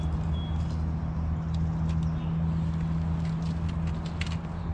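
Boat motor running with a steady low hum, with a few faint clicks over it.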